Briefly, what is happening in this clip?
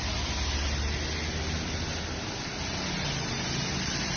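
Road traffic.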